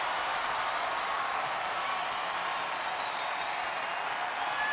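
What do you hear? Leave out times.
Large arena crowd cheering and applauding, with scattered whistles.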